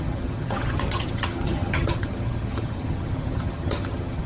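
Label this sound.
computer keyboard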